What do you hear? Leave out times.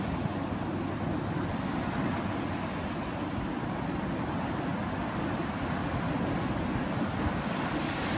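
Gulf surf breaking and washing up the sand in a steady rush, with wind rumbling on the microphone.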